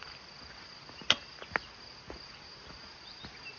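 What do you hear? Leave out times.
Footsteps on a dirt forest trail under a steady high-pitched drone of insects.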